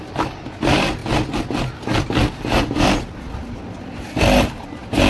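Juki industrial lockstitch sewing machine running in short spurts as fabric is stitched, speeding up and stopping again and again; the runs begin about half a second in and are loudest near the end.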